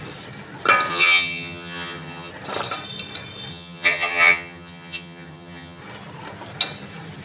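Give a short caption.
Cut radish and carrot sticks being tossed by hand into a stainless steel bowl of dry spices.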